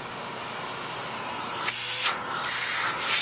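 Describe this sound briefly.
Samsung Cyclomax canister vacuum cleaner running steadily with its repaired hose, with a constant motor and airflow rush.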